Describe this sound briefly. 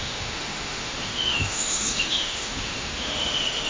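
Birds chirping and calling again and again over a faint steady hiss, with a few light clicks.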